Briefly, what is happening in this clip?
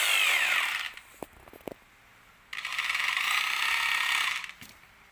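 Makita M8701B 26 mm rotary hammer run in the air with no bit, in three short bursts: each time the motor whines up to speed, runs and winds down. In the last and longest run the speed dips and rises again. A few clicks between the first two runs.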